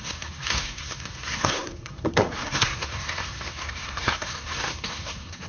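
Plastic mailer bag crinkling and rustling in irregular crackles as it is cut open and handled.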